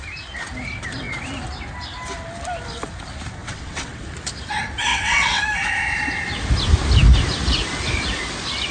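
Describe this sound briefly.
Outdoor village farmyard ambience: small birds chirping on and off.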